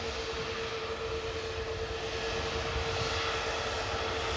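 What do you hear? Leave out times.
Ryanair Boeing 737 MAX 8-200's CFM LEAP-1B jet engines at taxi power: a steady whine over a continuous jet rush, growing slowly louder as the aircraft comes closer.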